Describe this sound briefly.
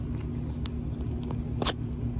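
A steady low mechanical hum.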